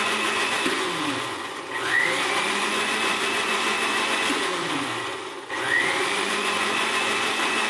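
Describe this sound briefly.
Electric countertop blender puréeing chopped strawberries and sugar.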